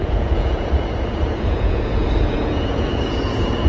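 R160 subway train approaching the platform: a steady rumble of wheels on the rails, with a high wheel squeal setting in about halfway through for a second or so.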